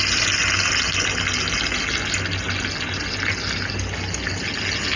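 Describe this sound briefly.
Steady sizzling hiss with scattered small crackles, as from a fire-and-grill video played through phone speakers, over a low hum.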